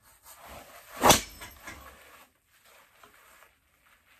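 A golf driver swung hard into a ball, one sharp crack of impact about a second in: a well-struck drive.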